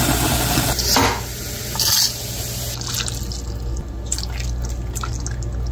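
Liquid sounds from cooking instant ramen: water bubbling at first, two brief loud splashes about a second and one and a half seconds in, then light dripping.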